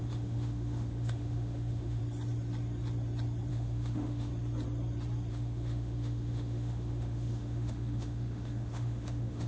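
Steady low mechanical hum, with faint irregular small clicks of a young wallaby chewing leaves.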